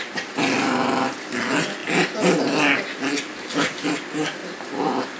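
Two Cavalier King Charles Spaniel puppies play-fighting, growling in short, irregular bursts: rough play, not real aggression.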